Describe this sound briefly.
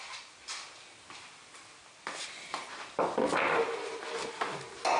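Hammer blows on the steel steering arm of a VW Mk3's front suspension, knocking the outer tie-rod end's tapered stud loose.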